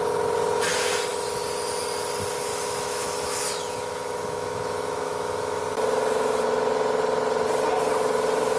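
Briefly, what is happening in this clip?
A woodworking power tool's electric motor running at a steady hum.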